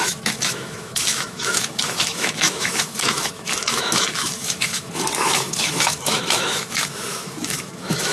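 A spoon stirring and scraping through thick, stiff corn mash in a metal pot, a run of irregular scraping clicks. The mash is still stiff, with freshly added barley malt only starting to thin it.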